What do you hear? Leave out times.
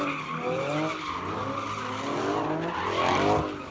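Cars doing donuts: tyres squealing and skidding on the pavement throughout, while the engines rev up and fall back again and again under bursts of throttle.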